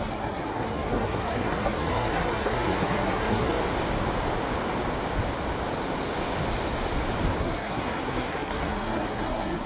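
Steady wash of ocean surf on a sandy beach, with wind buffeting the microphone in low gusts, strongest near the end.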